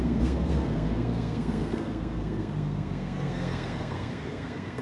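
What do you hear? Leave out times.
Road traffic rumble.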